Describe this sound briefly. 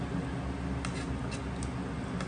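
A few light clicks and taps of kitchen utensils against a serving dish and granite countertop.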